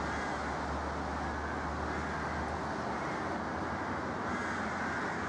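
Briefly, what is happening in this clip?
Steady road traffic noise.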